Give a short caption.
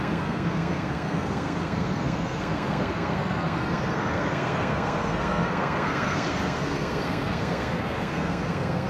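Antonov An-70's Progress D-27 propfan engines, with contra-rotating eight- and six-blade propellers, running as the aircraft taxis.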